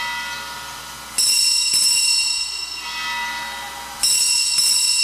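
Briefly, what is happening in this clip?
Altar bell rung at the elevation of the chalice after the consecration at Mass.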